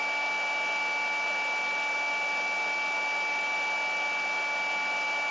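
Two rotary polishers, a Hercules 20V brushless cordless and a Flex, running continuously side by side with no load. Their motors make a steady whine with a high, piercing tone held at one pitch.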